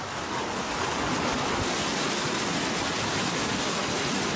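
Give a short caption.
Many swimmers sprinting front crawl side by side, their arms and kicks churning the water in a steady splashing.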